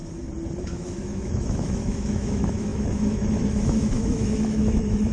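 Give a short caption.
Cyclocross bike being ridden hard.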